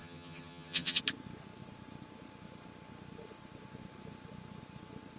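Four quick clicks at a computer, close together about half a second in; otherwise near silence.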